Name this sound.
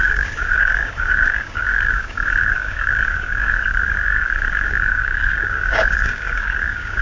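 frogs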